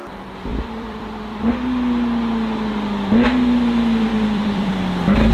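Ferrari F8's twin-turbo V8 through a Novitec aftermarket exhaust, going down through the gears. About four times the revs jump up with a sharp pop from the exhaust, then fall away slowly until the next downshift.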